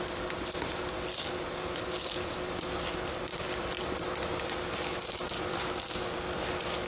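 A man chewing a big mouthful of fresh minari (water parsley) with grilled pork belly. Many short crisp crunches and wet clicks come irregularly, over a faint steady hum.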